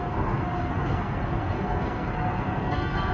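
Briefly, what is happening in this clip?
Steady road and engine rumble heard inside a car's cabin while it drives at highway speed through a tunnel, with a faint steady tone running under it.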